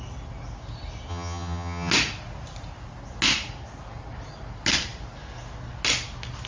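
Derringer khukuri blade chopping into a thin upright softwood stick: four sharp chops about a second and a quarter apart, then a couple of lighter knocks near the end. The blade bites deep and cuts through the stick.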